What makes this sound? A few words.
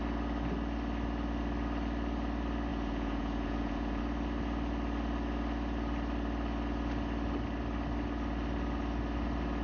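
tractor engine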